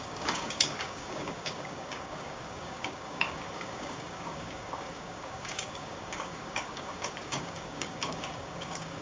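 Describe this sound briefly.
Screwdriver clicking and scraping on a wall switch's screws while the switch and its wires are handled and pulled from the wall box.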